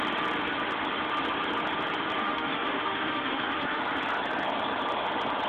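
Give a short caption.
Supercharged 5.4-litre SOHC Ford V8 with a posi-ported Eaton M112 supercharger, idling steadily.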